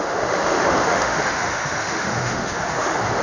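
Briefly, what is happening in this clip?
Small sea waves washing onto the shore.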